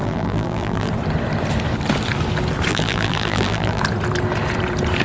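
Airedale terrier puppies drinking from a water bowl, lapping and splashing: a quick, irregular run of small wet clicks, busiest in the middle, over a steady low rumble.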